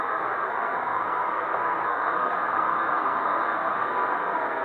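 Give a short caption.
Hero Hunk motorcycle's small single-cylinder engine running steadily at low speed under way, mixed with road and wind noise.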